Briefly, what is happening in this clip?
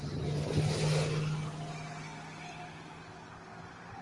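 Highway traffic: a vehicle passes close by.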